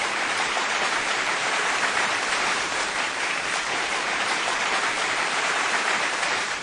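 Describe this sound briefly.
Applause from a crowd.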